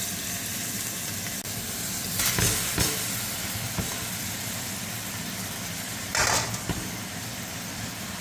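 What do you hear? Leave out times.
Minced meat and onions sizzling as they fry in a pan. A steel spoon stirs them, knocking and scraping against the pan now and then.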